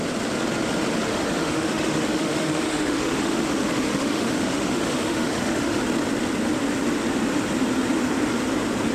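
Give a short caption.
Boeing 777 freighter's jet engines running at low taxi power.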